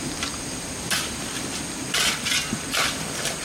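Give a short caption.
Shovel blade striking and chopping into loose soil as the mound is shaped.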